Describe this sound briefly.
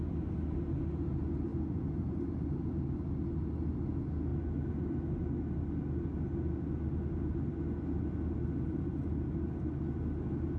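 Boeing 737-800 cabin noise in cruise: the steady low rumble of its CFM56-7B engines and the airflow past the fuselage.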